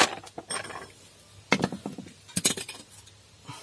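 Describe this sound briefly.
Metal hand tools clinking and rattling as they are handled: four short clusters of sharp clicks.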